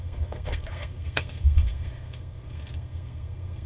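Trading card being handled and slipped into a clear plastic sleeve: a few faint crisp clicks and rustles of card and plastic, with one soft low bump near the middle, over a low steady hum.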